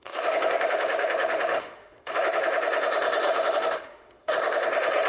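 Cassette player built into a homemade half-scale M2 toy machine gun, set off by a doorbell button, playing a recorded machine-gun sound through its small speaker. There are three bursts of rapid fire, each about one and a half to two seconds, with short gaps between, and the last one runs on.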